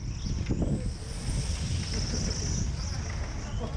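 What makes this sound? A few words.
RC car engine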